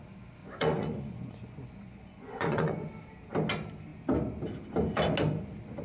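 Perforated steel grinder plate knocking and clinking against the end of an industrial meat grinder's barrel as it is worked over the centre shaft and seated. The knocks come singly and in quick pairs and threes, some ringing briefly.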